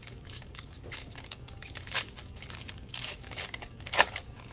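Foil wrapper of a Panini Prizm football card pack being torn open and crinkled by hand. There are louder crinkles about two seconds in and another near the end, the loudest.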